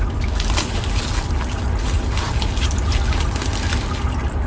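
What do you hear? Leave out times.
Clear plastic wrapping on a parcel crinkling and rustling as it is handled and cut open with scissors, with scattered sharper crackles, over a steady rushing background with a low rumble.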